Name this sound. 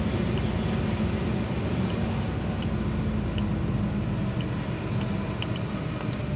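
truck engine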